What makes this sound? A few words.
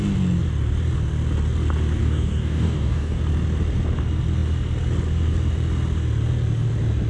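motorcycle engine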